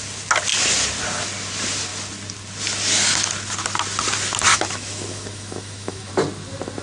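Lego bricks being handled: a scattering of short plastic clicks and knocks, a few of them sharper around the middle, over a steady low hum.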